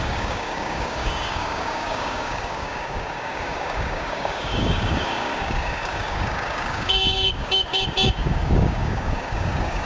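Steady motorcycle and road noise from riding in slow, dense city traffic. About six and a half seconds in, a vehicle horn gives four short, quick honks.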